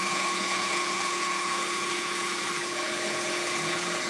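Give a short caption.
CNC router spindle running at high speed, its bit cutting into a cedar board to clear the background around the lettering, with the dust collector drawing through the hose. A steady high whine with several held tones over a dense hiss.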